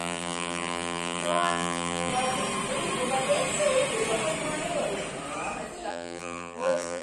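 Indistinct voices of people talking at a distance, loudest briefly near the end, over a steady high hiss.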